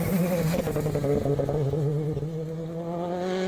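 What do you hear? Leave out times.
Rally car approaching and passing at speed on a tarmac stage.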